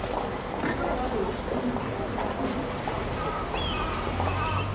Katasekaigan, Fujisawa-shi, Kanagawa-ken, Japonia - Enoshima station
A sunny sunday next to the Enoshima train station, a beloved weekend refuge for all of Tokyo.
Fujisawa-shi, Kanagawa-ken, Japan, 15 March